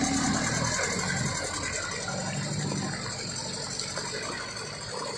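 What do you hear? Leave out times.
Engine of a loaded 4x4 palm-oil truck running as it drives off along a muddy track, growing steadily fainter as the truck moves away.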